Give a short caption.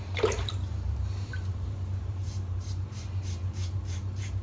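Double-edge safety razor scraping in short, quick strokes over a lathered, already-shaved scalp on a touch-up pass, with a steady low hum underneath.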